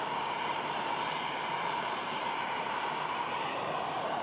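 Blowtorch flame burning with a steady hiss, preheating a joint before silver soldering.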